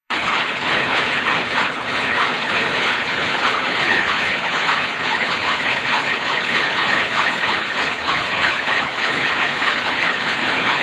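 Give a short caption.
Shuttle loom converted to rapier weaving, running at speed on plain-weave cloth: a loud, steady, dense mechanical clatter of fast repeated strokes.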